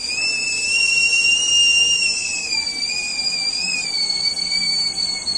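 Stainless-steel idli cooker's steam whistle blowing continuously, a steady high tone that wavers slightly and drifts a little lower in pitch. The cooker has come up to steam with the idlis cooking inside.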